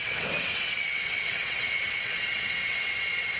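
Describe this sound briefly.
Jet engine of a jet-powered Kenworth drag-racing semi truck running while standing still, with a steady high whine.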